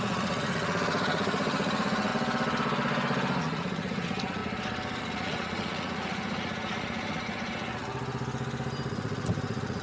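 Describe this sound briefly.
An engine running steadily at an even speed.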